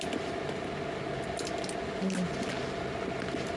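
A few light, scattered clicks and taps of small metal hardware as a handbag's strap and clasps are handled.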